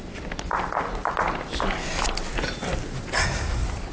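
Lawn bowls clicking against one another as players gather them at the head on an indoor rink: a string of irregular sharp clacks, about seven over the few seconds, over a low hall hum.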